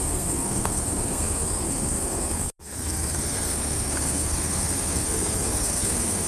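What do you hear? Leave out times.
Steady jungle ambience: an even rushing noise under a constant high-pitched hiss.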